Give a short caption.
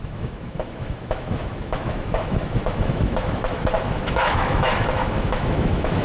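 Chalk writing on a blackboard.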